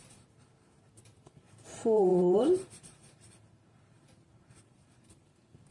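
Red felt-tip marker scratching and dabbing on paper as a circle is coloured in, faint and intermittent. One spoken counting word is heard about one and a half seconds in.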